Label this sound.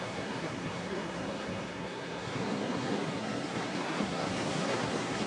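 ocean waves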